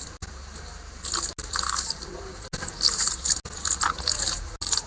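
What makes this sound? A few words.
rice mixing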